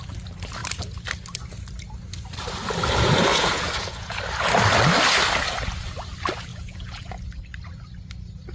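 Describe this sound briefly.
Muddy pond water splashing and sloshing as people wade chest-deep through it, bending to grope in the water. It comes in four swells.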